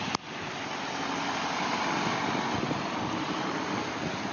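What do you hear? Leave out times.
Fire engine's diesel engine running in the station bay, under a steady wash of rain and wind noise.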